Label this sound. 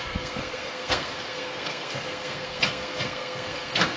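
bench vise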